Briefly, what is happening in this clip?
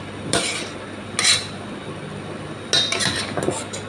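Metal ladle clinking and scraping against a stainless steel pot as vegetables are scooped out of boiling water, a dozen or so scattered knocks and taps.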